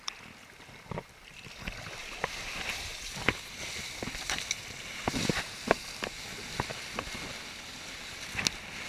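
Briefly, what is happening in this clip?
A kiteboard skimming over choppy sea water.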